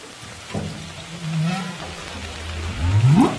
Whales sound by hydrophophone DPA saint paul, ile de la reunion - Whales sound by hydrophophone saint paul, ile de la reunion
Baleines à bosse enregistrées à l'hydrophone DPA au large de saint Paul de la réunion
4 August, ~20:00